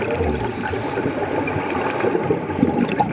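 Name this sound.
water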